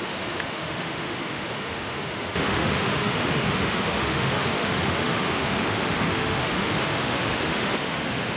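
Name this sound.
river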